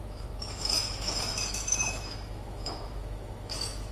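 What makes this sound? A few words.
clinking objects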